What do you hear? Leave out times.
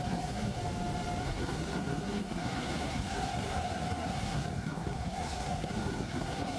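Quadcopter drone's propellers whining steadily in flight, over a low wind noise.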